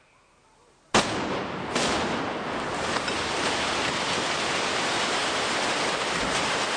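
Explosive demolition of a high-rise block: a sharp blast about half a second in, a second one just after, then a long, loud rush of noise as the building comes down and its rubble falls.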